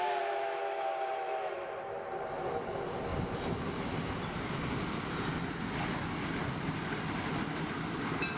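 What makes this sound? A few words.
steam locomotive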